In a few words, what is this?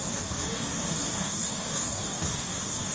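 background noise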